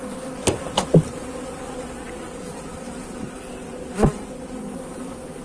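Honey bees humming steadily in an open hive. A few short wooden clicks and knocks as a frame is worked loose and lifted out, with one much louder sharp knock near the end.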